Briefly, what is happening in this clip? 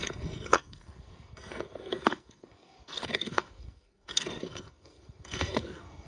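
Repeated, irregular pick strikes and scraping in stony ground, digging a deep hole down to a gold detector target that still gives a signal.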